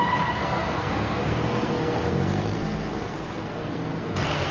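An emergency-vehicle siren winding down, its falling tone fading out in the first half-second. It is followed by a steady rumble of idling vehicle engines and street traffic, and the background changes abruptly near the end.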